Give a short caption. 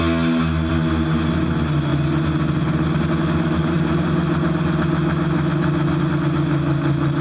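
Electric motors and propellers of a TBS Discovery quadcopter, heard from its onboard camera as a steady multi-tone buzz.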